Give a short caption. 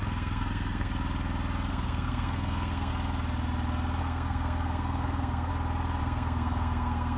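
Royal Enfield Himalayan's 411 cc single-cylinder engine idling while still cold after a cold start.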